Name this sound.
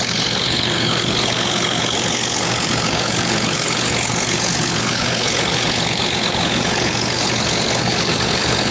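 scroll saw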